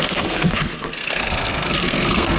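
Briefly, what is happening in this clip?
Mountain bike riding down a rocky dirt trail: knobby tyres rolling over dirt and rock, with the bike knocking and rattling over bumps, and a low rush of wind on the microphone.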